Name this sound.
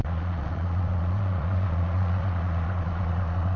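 bulldozer engine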